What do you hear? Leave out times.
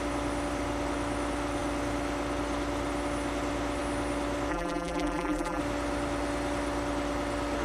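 Log truck's engine running steadily with a steady whine, driving the knuckleboom loader's hydraulics.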